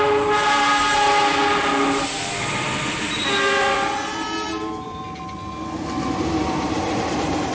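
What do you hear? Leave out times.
Diesel locomotive air horns sounding in long chord blasts.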